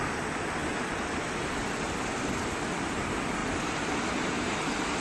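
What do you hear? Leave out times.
Steady rushing noise of tsunami water surging through a harbour and spilling over a concrete quay wall, mixed with a low rumble of wind on the microphone.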